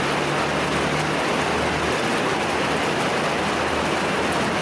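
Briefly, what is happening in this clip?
Steady rain-like hiss.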